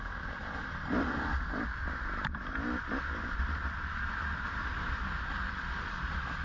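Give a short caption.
Off-road motorcycle engine revving up and down over and over as it is ridden along a rough trail, under a steady rush of wind. A few brief jolts break into the sound.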